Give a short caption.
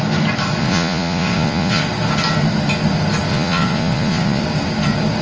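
Flat razor blade scraping at the glass face of a 25AP22 colour picture tube, prying hardened PVA cataract material off in flakes. It makes irregular sharp ticks and clicks over a steady background hum.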